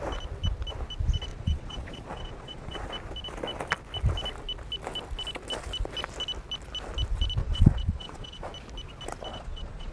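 Handheld long-range underground water detector sounding short high beeps at one pitch, about three a second, which come closer together around the middle.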